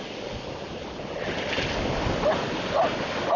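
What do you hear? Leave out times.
Dog barking at breaking surf.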